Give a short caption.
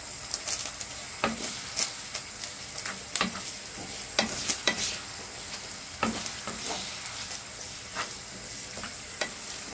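Wooden spatula stirring chilli con carne in a frying pan, with irregular scrapes and knocks against the pan over the steady sizzle of the simmering mince-and-tomato sauce.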